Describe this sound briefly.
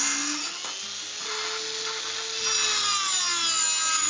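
Rotary tool with a small cut-off disc grinding through the thin diecast metal panel of a model car, cutting out a rusted patch. It gives a steady whine whose pitch wavers and sags as the disc bites.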